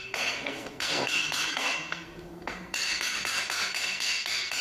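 Hammer tapping a screwdriver against the end of a pit bike's rear wheel axle to drive the axle out. Quick metallic knocks with a ringing tone, about three or four a second, in two runs with a short pause about two seconds in.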